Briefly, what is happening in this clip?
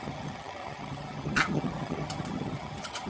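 A steady fan-like hum, with a few sharp light clicks of small metal bolts being handled and fitted to a motorcycle's sheet-metal panels.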